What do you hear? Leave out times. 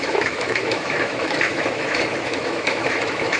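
Green curry paste frying in split coconut cream in a stainless steel pot: a steady sizzle with frequent clicks and scrapes of a metal spoon stirring against the pot.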